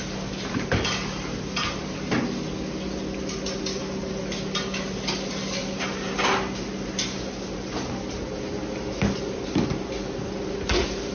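Kitchen clatter: scattered knocks and clanks of pots, dishes and utensils, about seven in all, the loudest near the end, over a steady hum of kitchen machinery.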